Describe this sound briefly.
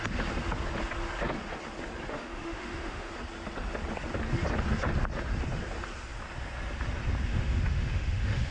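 Wind buffeting the microphone and tyres rumbling over dirt and rock as a mountain bike rides down a steep trail, with a few sharp knocks from bumps.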